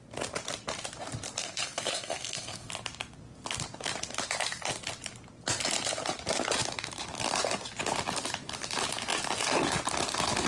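Foil wrapper of a Topps Chrome trading-card pack being torn open and crinkled by hand: a dense run of crackles with brief pauses midway.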